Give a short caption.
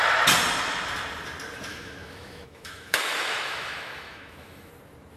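A drawn-out shout for help fades out.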